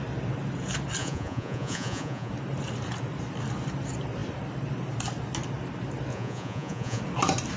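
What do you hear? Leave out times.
Stainless steel plate and bowl clinking and knocking as set rice-flour halwa is turned out of its bowl onto the plate: a few scattered clinks.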